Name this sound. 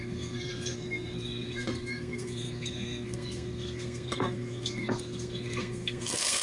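dishes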